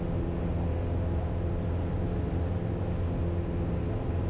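Piper Cherokee's single piston engine and propeller droning steadily in cruise, heard in the cockpit as an even, unchanging hum with no change in pitch.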